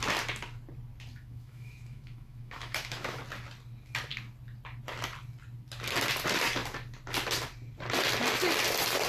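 Plastic Calbee potato-chip bag crinkling in several bursts as it is handled and pulled open, the longest and loudest stretch near the end.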